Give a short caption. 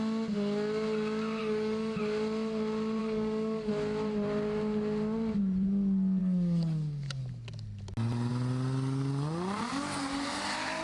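A car engine held at high revs during a burnout, with the spinning tyres squealing on the asphalt.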